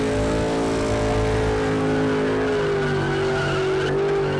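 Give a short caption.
Compact pickup truck's engine held at high, steady revs during a burnout, its rear tyres spinning against the pavement.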